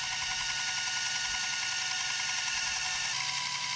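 Electric starter cranking a small pressure-washer engine with its spark plug out: a steady, fast whine with no compression strokes, spinning to pull fuel up through the pulse fuel pump into the filter. A little after three seconds the tone shifts slightly.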